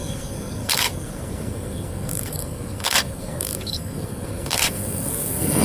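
Camera shutter clicks, three of them about two seconds apart.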